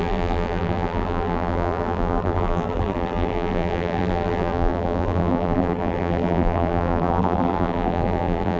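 A train running steadily: a continuous rumble with a constant hum.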